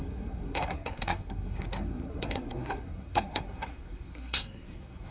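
Light clicks and clinks of metal tools and fittings being handled, with one sharp, ringing metallic clink about four seconds in.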